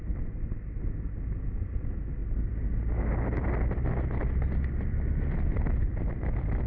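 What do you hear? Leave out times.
Royal Enfield motorcycle's single-cylinder engine running steadily while riding uphill, heard from the bike itself under heavy wind buffeting on the microphone.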